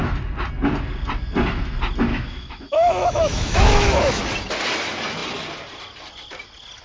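Toy train clattering along its track in a regular rhythm about twice a second, then a sudden loud crash with shattering noise about two and a half seconds in as it derails, fading away over the next few seconds.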